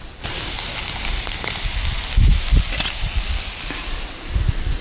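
Meat sizzling in a frying pan over a wood campfire, a steady hiss with scattered crackles from the burning wood. A few dull low thumps come about halfway through and again near the end.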